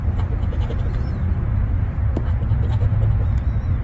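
A coin scratcher scraping the coating off a scratch-off lottery ticket in short, faint strokes, over a low steady hum.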